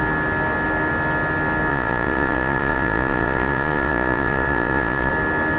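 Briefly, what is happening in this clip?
Airbus A320 jet engine heard from inside the cabin during the climb after takeoff: a steady drone of rushing air with several steady whining fan tones on top, holding the same level throughout.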